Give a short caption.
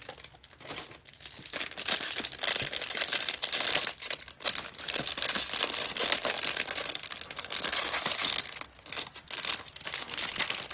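A cardboard blind box being handled and opened, with scattered rustles and a few sharp clicks.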